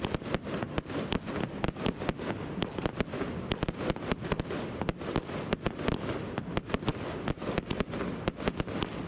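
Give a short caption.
Close-up fireworks: several ground fountains and batteries firing at once, a dense, unbroken rattle of crackles and bangs.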